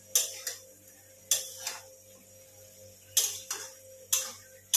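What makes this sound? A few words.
spatula on pan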